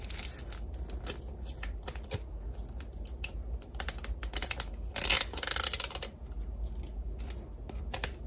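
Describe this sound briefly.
Hands opening a Barbie Color Reveal package.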